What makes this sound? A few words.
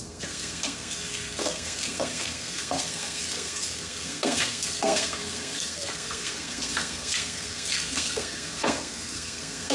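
water tap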